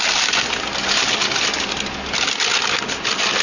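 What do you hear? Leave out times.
Paper burger wrapper crinkling and rustling in a steady run of irregular crackles as it is unwrapped by hand.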